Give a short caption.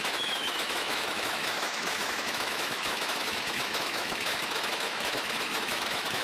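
A homemade firework of saturn missiles and roman candles tied together in a wooden crate, firing in rapid succession: a continuous, loud stream of fast pops and crackles.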